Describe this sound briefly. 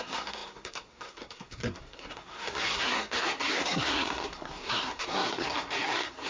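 Head Rush snowboard, strapped into bindings, being flexed and twisted on a rug: its base and edges rub and scrape against the carpet in irregular strokes. A few sharper knocks come from the board striking the floor.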